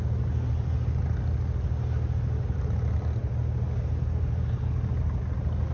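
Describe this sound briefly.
An engine running steadily with a loud, low drone.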